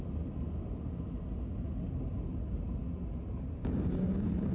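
Car driving, heard from inside the cabin: a low, steady engine and road rumble. About four seconds in it jumps abruptly louder and a steady engine hum comes in as the car moves at road speed.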